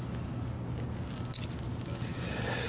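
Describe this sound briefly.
Cooking tongs clicking and tapping against a wire grill grate and a ceramic bowl as asparagus spears are set on the grill.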